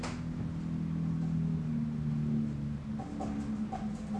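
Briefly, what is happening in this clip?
A low, steady hum that changes pitch a few times, with scattered light clicks and taps from oil-painting brushes and palette as paint is picked up and worked onto the canvas.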